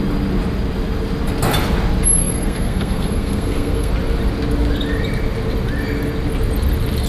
Air conditioning noise, bicycle, In the university
22 February 2016, 11:42